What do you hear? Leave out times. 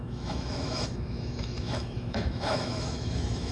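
Metal putty knife scraping and tapping on a wooden window sash while pressing glazing putty into the meeting-rail groove: irregular sharp clicks.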